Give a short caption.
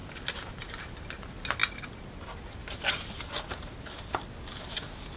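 Cardboard packaging and a small plastic device being handled: irregular taps, clicks, scrapes and rustles as the device is fitted into a cardboard box insert.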